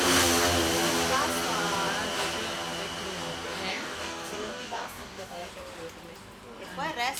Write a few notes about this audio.
ambience of the small bar, wooden walls, people ordering some meals, radio and refrigeration fans on the background. (xy: Sony PCM-D100)